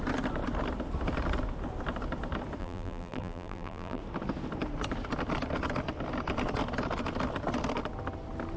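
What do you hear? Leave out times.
Wind buffeting the camera microphone over the rumble and rattle of an electric scooter rolling over rough, wet pavement, with many small knocks from bumps in the road.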